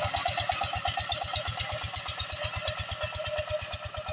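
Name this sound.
diesel engine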